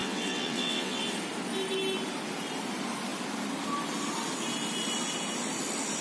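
Steady road traffic noise from a busy city street, with a few brief faint high tones.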